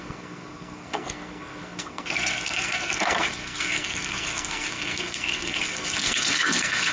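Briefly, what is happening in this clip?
A couple of sharp knocks.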